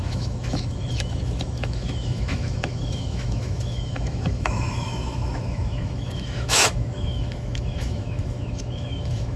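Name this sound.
ambience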